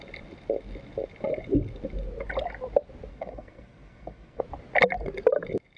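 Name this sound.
water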